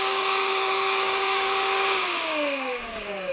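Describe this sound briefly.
Stainless-steel electric herb grinder grinding dried nettle leaves, its motor running with a steady high whine.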